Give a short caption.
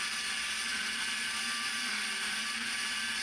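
Cordless angle grinder with a cutoff wheel cutting through a link of heavy steel chain.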